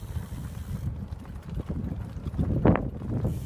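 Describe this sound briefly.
Wind buffeting the microphone of a camera on a moving touring bicycle.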